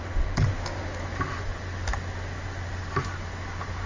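Computer keyboard being typed on: a handful of separate keystrokes, spaced out, over a low steady hum.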